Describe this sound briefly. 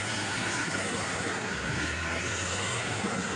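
Caterpillar crawler bulldozer's diesel engine running steadily as it works, a low drone with a thin high whine above it that wavers up and down.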